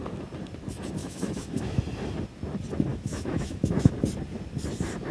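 Marker pen writing on a whiteboard: faint, short, irregular strokes as an equation is written out.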